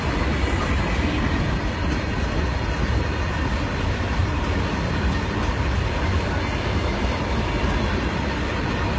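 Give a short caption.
A long goods train of open steel freight wagons rolling past close by, with a steady rumble and clatter of steel wheels on the rails.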